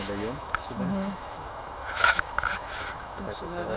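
Low, indistinct speech in short phrases, over a steady low rumble of background noise.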